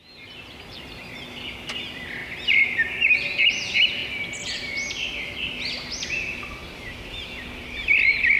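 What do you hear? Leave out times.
Several birds chirping in quick, repeated high notes.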